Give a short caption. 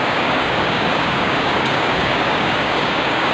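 Rain falling steadily, an even unbroken hiss.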